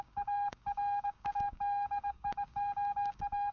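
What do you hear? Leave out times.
Steady broadcast test tone behind a "Please Stand By" card.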